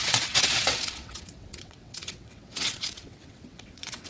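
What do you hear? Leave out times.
Small plastic bags of diamond painting drills crinkling as they are handled and counted.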